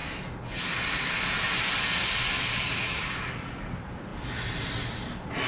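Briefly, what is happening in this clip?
A person blowing up an inflatable vinyl airplane by mouth.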